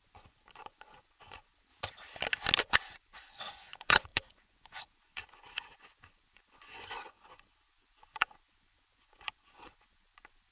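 Paraglider harness buckles and straps clicking and scraping as they are fastened and handled close to the camera, with a cluster of loud clicks about two to four seconds in.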